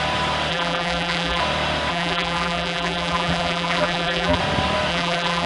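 A catamaran's engine running steadily under way, a constant low drone that holds even throughout.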